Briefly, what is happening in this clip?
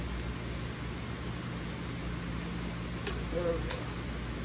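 A steady low mechanical hum with an even hiss, like a fan or air conditioner running.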